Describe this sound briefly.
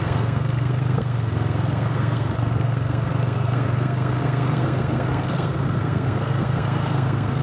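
Motorcycle engine running steadily at a low cruising pace, heard from the rider's seat, with a thin high whine over it that rises slightly in pitch.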